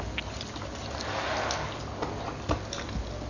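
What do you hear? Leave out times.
Close-up eating sounds of two people eating rice and chicken curry with their hands: chewing and mouth smacks, with scattered sharp clicks of fingers and food on steel plates.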